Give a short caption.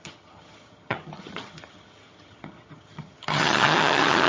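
Corded Bosch electric drill with a step drill bit boring through a flat plate.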